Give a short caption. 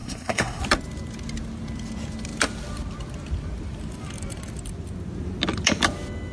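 Sharp plastic clicks and knocks from the Yamaha X-MAX 300 scooter's storage compartment lids and latches being handled, opened and shut. There are about nine in all, several in quick pairs, with quiet between them.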